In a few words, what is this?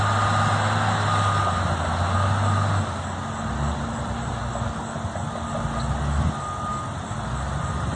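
construction machinery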